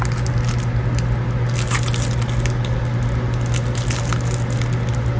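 Padded mailer and bubble wrap crinkling in hand as a bubble-wrapped CPU is drawn out of the envelope: scattered small crackles, busiest about one and a half seconds in and again past the middle. A steady low hum runs underneath.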